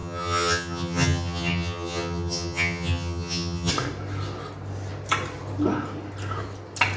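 Close-up eating sounds: wet lip smacks and chewing as fufu with okro soup is eaten by hand, a string of short, sharp smacks at irregular intervals.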